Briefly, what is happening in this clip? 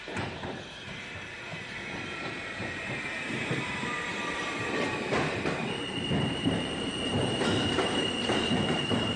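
R160A-2 subway train pulling into the station and braking to a stop.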